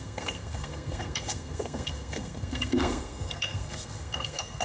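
Muddler pounding lime wedges and mint leaves in a glass tumbler: irregular knocks and clinks against the bottom of the glass, the loudest about three seconds in.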